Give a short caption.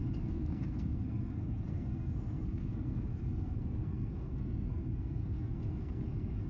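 Steady low rumble of a Boeing 767-200 rolling out on the runway after landing, heard inside the cabin.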